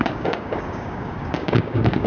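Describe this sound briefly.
Fireworks going off: a string of sharp bangs and pops.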